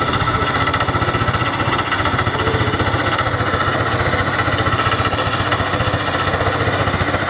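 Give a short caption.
Single-cylinder diesel engine of a Quick Kronos two-wheel hand tractor running steadily under load while its rotary tiller chops through dry, cloddy soil.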